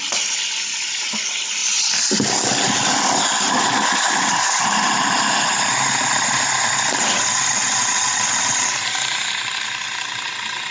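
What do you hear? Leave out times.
A few sharp handling clicks.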